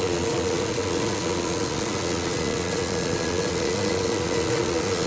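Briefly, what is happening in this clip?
Castaly PRO 510 CNC router running, with a steady whine over a continuous rushing noise and fainter tones that come and go.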